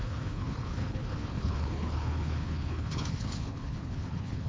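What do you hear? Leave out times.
Steady roadside traffic noise, with motorbike and car engines running by under an even hiss.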